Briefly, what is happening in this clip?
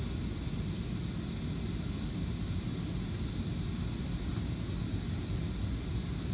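Steady cabin noise inside a Boeing 737-800 in flight, heard from a window seat over the wing: a constant low rumble from the CFM56-7B engines and the air rushing past the fuselage.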